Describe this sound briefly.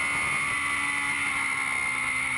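Kawasaki Z750's inline-four engine running hard at high revs over heavy wind and road noise, recorded right beside the engine cases.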